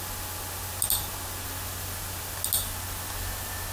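Two faint computer mouse-button clicks about a second and a half apart over a low steady hum, the clicks of filling areas with a drawing program's fill tool.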